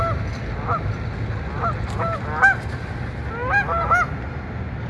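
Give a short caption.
Canada geese honking.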